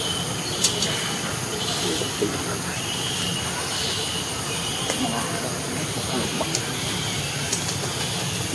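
Outdoor background noise: a steady hiss with a faint high buzzing that comes and goes every second or so, and a few small clicks.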